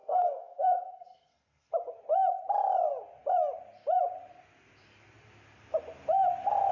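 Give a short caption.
Spotted dove cooing.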